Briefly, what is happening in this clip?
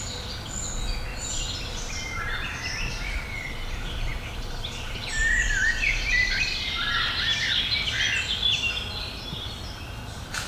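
Woodland birdsong: several songbirds singing and chirping at once in overlapping phrases.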